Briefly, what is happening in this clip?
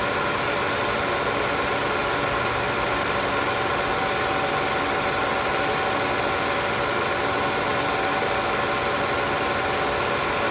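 16mm film projector running: a steady whir and hiss with several steady high tones and no change in level.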